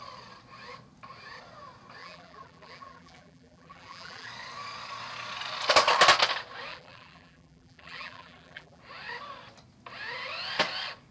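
Small electric motor of a remote-control Shelby GT500 Mustang toy car whining as it revs up and down in short bursts, the pitch rising with each burst. The longest run builds from about three and a half seconds in to the loudest point, where a brief clatter of knocks comes as the car speeds past; further short revving bursts follow, with a sharp click near the end.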